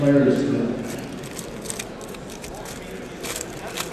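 Foil trading-card pack wrappers crinkling and rustling under a hand, a string of small crackles with a louder crinkle near the end. A short voice sound in the first second is the loudest thing.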